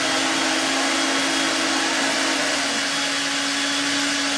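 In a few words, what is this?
blender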